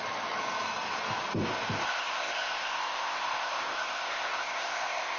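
Handheld electric heat gun running steadily, a fan hiss with a faint motor whine, blowing hot air onto a painted metal colander. A sharp knock about a second in, with a softer one just after.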